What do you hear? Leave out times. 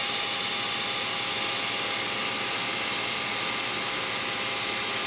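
Steady turbine whine of a parked Boeing 737, its auxiliary power unit running: a few fixed high tones over an even rush that holds at one level throughout.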